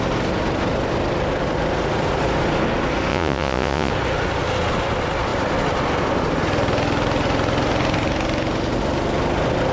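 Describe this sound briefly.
Go-kart's small petrol engine running at speed, its note rising and falling with the throttle through the corners.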